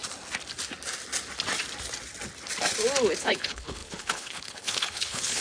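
Boots stepping in wet mud: a quiet, irregular scatter of small squelches and clicks.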